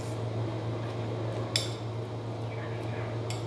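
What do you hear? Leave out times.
A metal spoon clinking against a plate a few times during a meal.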